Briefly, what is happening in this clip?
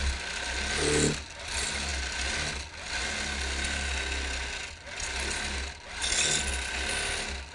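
Longarm quilting machine stitching freehand, a faint running rattle over a steady low motor hum.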